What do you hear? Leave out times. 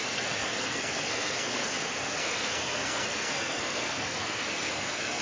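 Heavy tropical summer-storm downpour.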